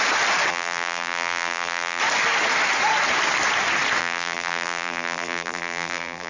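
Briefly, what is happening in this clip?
Crowd applauding after a point is won.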